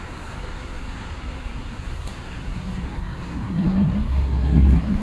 Passage von Altstadt zu Tonhalle und Hofgarten unter Aufffahrt zur Oberkasseler Brücke, nachmittags - Schritte, Aufzugsgeräusche, Strassenbahnüberfahrt, Verkehr
soundmap nrw: social ambiences/ listen to the people - in & outdoor nearfield recordings